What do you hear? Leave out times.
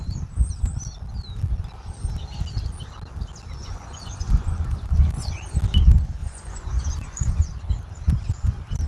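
Wind buffeting an outdoor camera microphone in gusts, an uneven low rumble, with faint short chirps of birds in the background.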